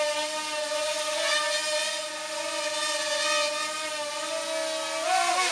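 Parrot Rolling Spider minidrone in flight: its four small propellers and electric motors whine steadily. About five seconds in, the pitch dips and swings back up as the drone manoeuvres.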